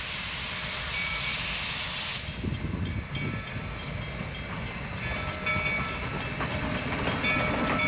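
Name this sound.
steam train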